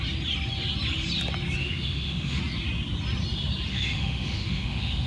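Many small birds chirping and twittering over a steady low rumble.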